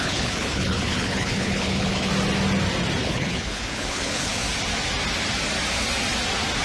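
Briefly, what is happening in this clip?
Heavy rain pouring onto a waterlogged road, a loud, even hiss.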